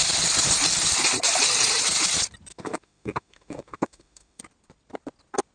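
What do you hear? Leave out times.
Angle grinder with a cutting disc cutting through a metal plate.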